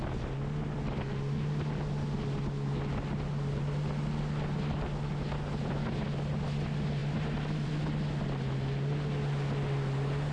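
A 2022 Yamaha VX Cruiser HO WaveRunner's 1.8-litre four-stroke engine and jet drive running at steady cruising speed, holding one even drone. Spray hisses off the hull and wind buffets the microphone.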